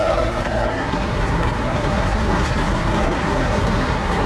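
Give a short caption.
Model Bulleid Pacific steam locomotive running with realistic sound: a steady running noise of the engine and its wheels on the track.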